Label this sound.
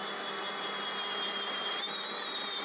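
stand mixer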